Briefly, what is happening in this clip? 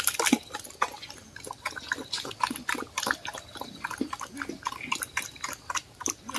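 A pig eating from a feed pan, quiet chewing and smacking heard as a steady run of small wet clicks.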